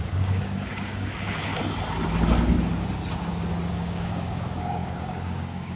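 Road traffic: cars driving through a street intersection, a low rumble of engines and tyres that swells as one car passes about one and a half to two and a half seconds in.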